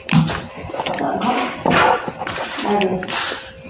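Children eating noodles with chopsticks: two sharp clicks and two short hissing slurps, with quiet murmured voices.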